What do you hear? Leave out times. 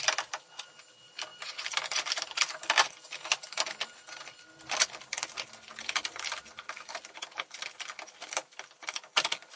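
Black plastic lower airbox housing of a Ford Focus clicking and knocking against the engine-bay parts as it is worked back into place.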